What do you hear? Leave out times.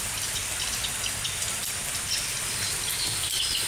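Steady hiss of light drizzle.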